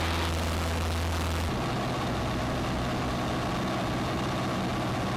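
Cessna 152's four-cylinder Lycoming engine and propeller droning steadily as heard inside the cockpit in flight. A little under two seconds in, the tone of the drone shifts abruptly to a different, steady pitch.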